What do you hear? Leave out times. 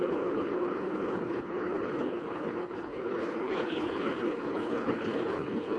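Motorcycle engine running steadily while riding at an even speed, with a constant rush of road noise.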